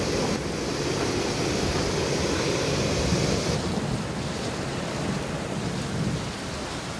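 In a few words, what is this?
thunderstorm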